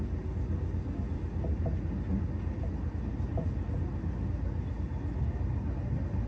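Meitetsu electric commuter train running at speed, heard from inside the front of the train: a steady low rumble of wheels on rail and running gear.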